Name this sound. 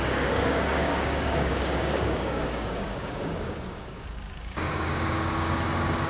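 tractor engine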